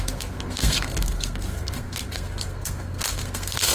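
Trading card pack wrappers being torn open and crinkled by hand, with cards handled, in irregular crackles; the sharpest crackles come a little after three seconds and again just before the end.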